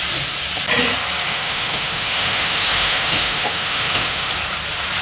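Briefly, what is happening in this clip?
Chickpea and potato masala sizzling in a steel kadai as it is stirred with a flat spatula, giving a steady frying hiss. The spatula scrapes and taps against the pan a few times.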